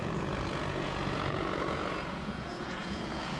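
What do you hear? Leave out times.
Vario AS350 Ecureuil electric scale RC helicopter in flight.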